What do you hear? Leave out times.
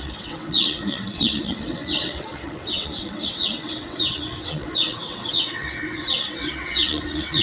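Small birds chirping.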